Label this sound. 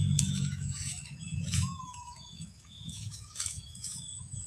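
plastic wrapper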